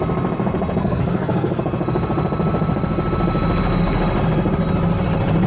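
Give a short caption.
Robinson R66 turbine helicopter heard from inside the cabin while landing, a loud steady rotor and engine noise with a high turbine whine.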